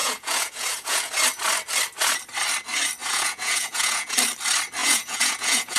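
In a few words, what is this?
hand saw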